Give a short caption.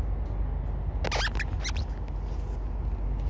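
Passenger train running along the track, heard from inside the carriage: a steady low rumble.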